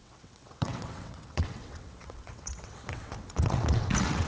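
Futsal ball kicked and bouncing on a wooden sports-hall floor: single knocks about a half and one and a half seconds in, then a louder run of kicks and bounces with hall echo near the end.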